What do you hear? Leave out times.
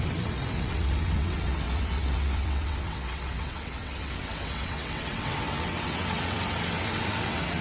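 Engine of a homemade tracked carrier built on a rice-harvester chassis, running.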